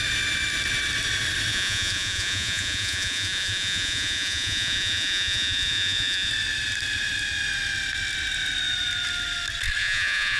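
Zipline trolley pulleys running on the steel cable: a high whine in several tones that slowly falls in pitch as the ride slows, over wind rushing on a helmet-mounted camera. A few sharp knocks about nine seconds in, then the whine drops quickly and fades as the trolley brakes into the landing platform.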